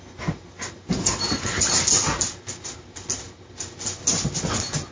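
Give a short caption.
Two dogs play-wrestling, with irregular bursts of huffing and panting as they mouth at each other, broken by short pauses.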